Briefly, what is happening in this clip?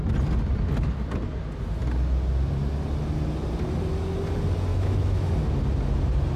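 Car driving along, a steady rumble of engine and road noise heard from inside the cabin.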